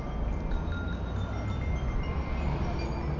Amsterdam, Dam Square, Street Percs